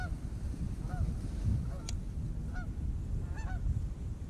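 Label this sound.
goose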